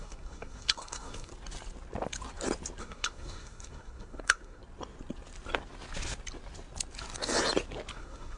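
Close-miked eating sounds: a person biting and chewing food, with irregular crunches and clicks, one sharp snap about four seconds in, and a longer spell of crunching near the end.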